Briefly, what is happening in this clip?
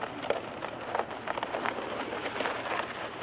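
Plastic saucer sled hissing and scraping steadily over snow as it slides downhill.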